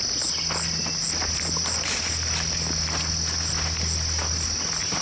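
A steady high-pitched insect chorus, with footsteps brushing through tall grass. A low steady hum runs underneath from about half a second in.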